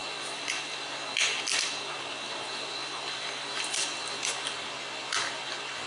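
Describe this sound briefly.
About nine sharp plastic clicks and taps at irregular intervals, made as fingers press and fit parts on the speaker's circuit board and plastic housing. They sound over a faint steady hiss.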